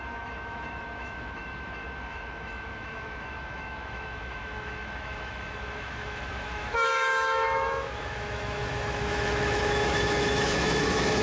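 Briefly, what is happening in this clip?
Multi-tone air horn of an approaching diesel-hauled heritage train, led by locomotive X31.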